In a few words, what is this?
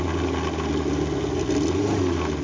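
motorcycle engine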